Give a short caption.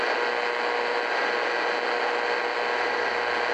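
Shortwave static from an Eton FR250 radio's speaker, tuned off-station: a steady hiss with a few faint steady whistles and no voice coming through.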